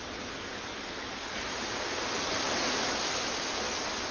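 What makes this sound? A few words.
wind in trees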